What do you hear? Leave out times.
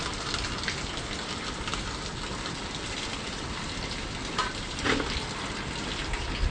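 Steady rain falling, an even hiss of water, with a few light clicks.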